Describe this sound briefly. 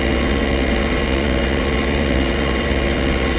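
Steady, even hum of a window-type air conditioner running, made of several fixed tones.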